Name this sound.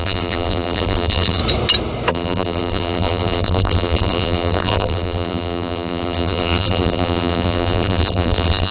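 metal parts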